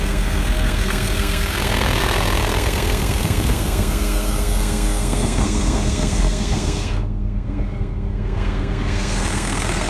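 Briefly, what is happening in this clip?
Helicopter engine and rotor running steadily, heard from inside the aircraft, loud with a constant drone.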